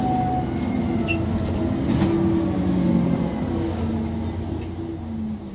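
Interior drone of an ADL Enviro400 double-decker bus under way: its Cummins ISB6.7 diesel engine and ZF Ecomat six-speed automatic gearbox running steadily, with tones that shift in pitch. The level dips near the end.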